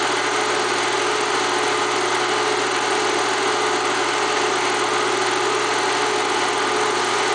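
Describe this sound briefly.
8mm film projector running: a steady mechanical whir with a low hum, unchanging throughout.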